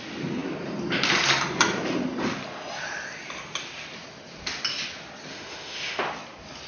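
A metal fork clinking and scraping in a small bowl of pasta as it is scooped up: scattered short taps, a few seconds apart.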